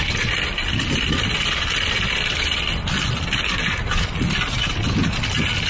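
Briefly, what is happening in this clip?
Street noise from a moving bicycle: a steady low rumble with a hiss above it and frequent small rattles and clicks.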